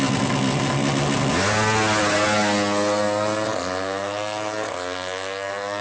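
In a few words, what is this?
motorcycle engine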